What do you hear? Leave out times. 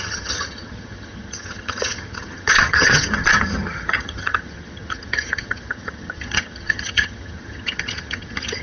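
Scattered clicks, taps and rustles of plastic storage boxes and craft supplies being moved about on a wooden table.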